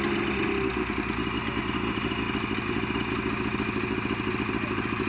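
Snowmobile engine idling steadily, a fast even pulsing.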